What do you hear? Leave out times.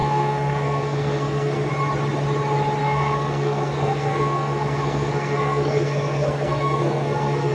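Overhead rail-mounted compost turner's electric drive motor and gearbox running: a steady low hum with fainter steady whining tones above it.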